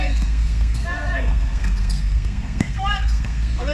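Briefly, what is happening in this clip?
A basketball being dribbled on an outdoor court.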